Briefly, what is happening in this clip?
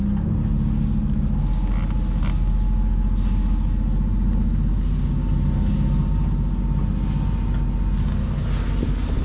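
Sailing yacht's 140 hp Volkswagen marine diesel engine being throttled up from 1,200 to about 1,800 rpm, cruising revs for the boat.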